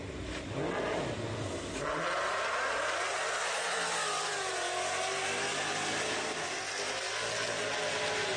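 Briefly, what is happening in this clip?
Inside the cabin of a twin-turbo 5.0 Coyote V8 Mustang GT on a drag pass: the engine revs up and down in steps as it pulls through the gears.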